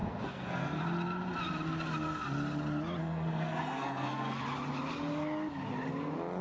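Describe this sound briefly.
Drift cars' engines revving up and down over and over as several cars slide through a corner together, with tyres skidding.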